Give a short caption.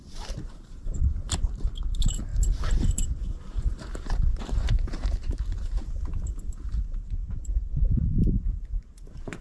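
A mule being saddled: tack creaking and rattling and hooves shifting on gravel, over a heavy low rumble that rises and falls.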